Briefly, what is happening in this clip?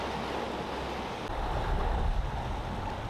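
Steady wind and water noise from the harbour under a faint low hum.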